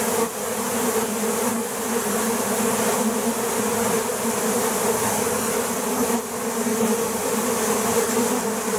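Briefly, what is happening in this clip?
A large swarm of honeybees buzzing in one steady, unbroken hum as the bees mass over and around a wooden hive box.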